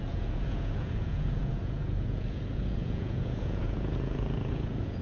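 Steady rush of wind and road noise on an action camera mounted on a moving road bike, mixed with the sound of surrounding car traffic.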